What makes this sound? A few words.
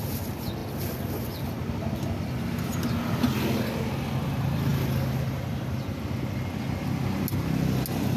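traffic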